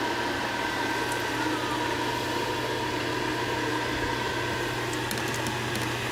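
Steady room hum with a few faint, steady whining tones above it. A sharp click comes about five seconds in, and a softer one near the end.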